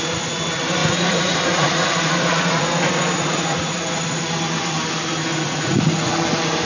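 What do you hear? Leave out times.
Changeling multicopter's electric motors and propellers buzzing steadily in flight, with a high steady whine on top.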